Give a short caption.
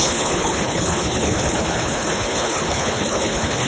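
Steady rushing of a small water feature's waterfall.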